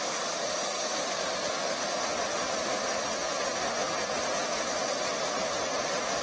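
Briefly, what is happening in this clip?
Steady outdoor ambience: an even hiss with no distinct events.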